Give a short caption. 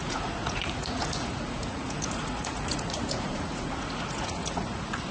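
Silicone basting brush dabbing and spreading thick wet masala paste over a whole raw catla fish in a steel pan: faint, irregular wet clicks and sticky squelches.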